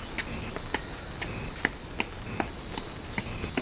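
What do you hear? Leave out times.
Cicadas in a steady, high-pitched chorus, with scattered faint high clinks and ticks over it.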